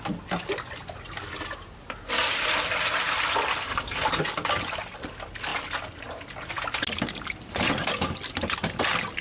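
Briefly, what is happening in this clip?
Water sloshing, splashing and dripping in a metal basin as a whole raw chicken is washed by hand.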